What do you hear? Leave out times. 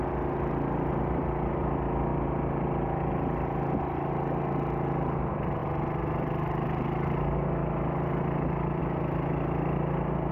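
Stock garden tractor engine running steadily under load as it pulls a weighted pulling sled.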